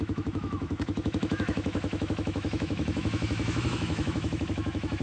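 Trail motorcycle engine running steadily at low revs, its firing pulses a fast, even beat.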